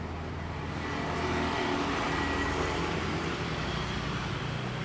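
Street traffic: a motor vehicle passing, its engine hum swelling to its loudest about two to three seconds in and then easing off.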